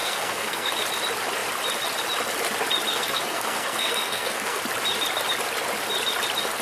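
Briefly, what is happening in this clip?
Small, shallow mountain stream rippling and splashing over stones, a steady rush of water. A wild bird calls in the background with high notes.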